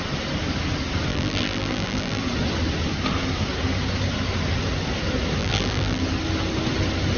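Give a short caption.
Steady low background rumble, a constant noise with no clear source.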